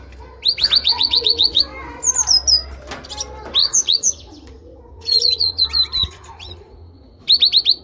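Great tit singing: quick series of sharp, high, downward-sweeping notes in five separate bursts. The longest burst is about nine notes in just over a second near the start, and a short final burst of four notes comes near the end.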